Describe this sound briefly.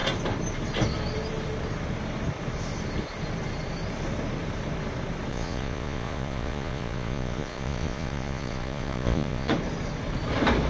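Diesel engines of a Volvo excavator and Volvo FMX tipper truck running steadily, with several loud crashes of rock being dropped into the truck's steel tipper body.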